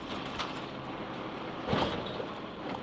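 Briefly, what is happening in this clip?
Concrete mixer truck's diesel engine running close by, with several sharp air-brake hisses.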